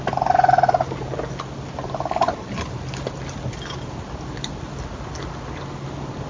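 Raccoons chirping: two short, rapid trills in the first few seconds, the first the loudest, among scattered small clicks as they eat.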